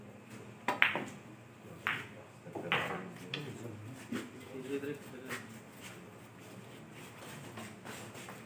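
Pool balls clicking against each other and the cue during a 10-ball shot. A loud cluster of sharp clicks comes about half a second in, followed by several single clicks over the next few seconds that grow fainter, over a low murmur of voices.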